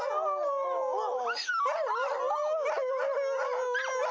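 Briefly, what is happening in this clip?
Dogs howling together in a long, wavering chorus, the pitch sliding up and down around a steady centre.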